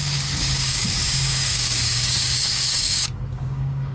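A pressurized spray hissing steadily into the truck's engine bay, cutting off suddenly a little over three seconds in. A steady low hum runs underneath.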